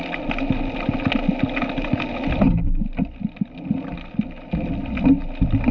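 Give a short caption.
Muffled underwater noise from a diving camera, with many scattered clicks and knocks.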